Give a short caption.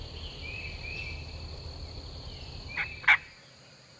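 Wild turkey yelping.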